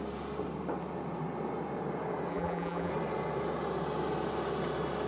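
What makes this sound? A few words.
excavator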